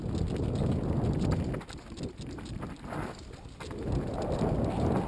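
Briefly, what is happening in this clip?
Mountain bike riding fast down a loose rocky trail.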